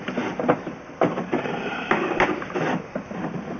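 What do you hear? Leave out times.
Irregular knocks and clatter as a drain inspection camera's push rod is pulled back out through a stormwater pipe.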